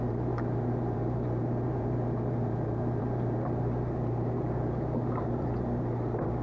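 Steady low hum with hiss, with a few soft clicks scattered through and several close together near the end.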